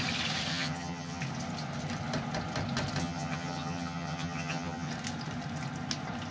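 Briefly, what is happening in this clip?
Chicken wings sizzling in hot oil in a steel wok over a steady low hum.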